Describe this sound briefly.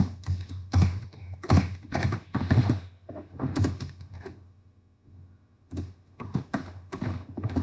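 Computer keyboard typing: quick, irregular runs of keystrokes.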